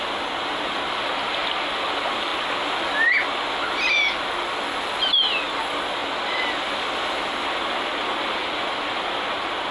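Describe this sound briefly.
Nature-ambience soundtrack of a phone benchmark's 3D forest scene: a steady rushing background.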